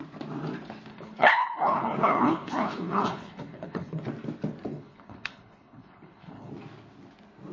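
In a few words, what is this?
dog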